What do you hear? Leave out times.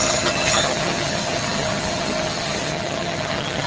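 Steady road and engine noise of a moving bus heard from inside the cabin.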